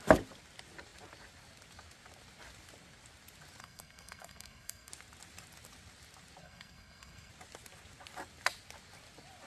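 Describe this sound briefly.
Irregular knocks and taps with short stretches of rustling.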